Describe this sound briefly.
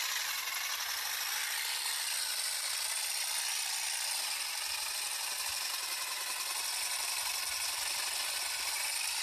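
GeoTech Olive Picker 400 EVO battery-powered olive harvester running steadily, its two red comb heads beating rapidly and clattering through olive branches and leaves to shake the olives down.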